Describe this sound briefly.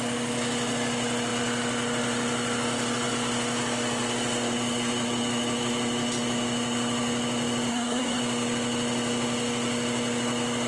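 Wood lathe motor running with a steady hum while a turning tool cuts a spinning blank of hard hickory, with a constant hiss of wood being cut away as shavings fly.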